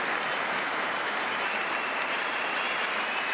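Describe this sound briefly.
A large audience applauding steadily.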